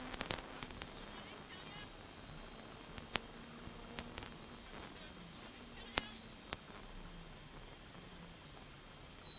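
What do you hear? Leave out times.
Peugeot 106 XSI rally car at speed, heard from inside the cockpit: the engine runs at high revs with a thin high whine that follows them, with short knocks now and then.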